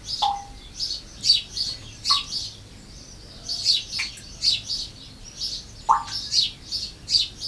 Luttons, UK - down the drainpipe ...
down the drainpipe ... droplets recorded at the bottom of a downpipe ... single lavalier mic blu tacked to a biro placed across the grating ... background noise ... bird calls from collared dove ... blackbird ... house sparrow ... wren ...
Malton, UK, 6 June